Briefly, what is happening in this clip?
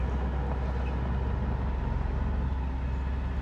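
Diesel engines of earthmoving machinery (a bulldozer and dump trucks) running steadily, the engine note shifting slightly as they work.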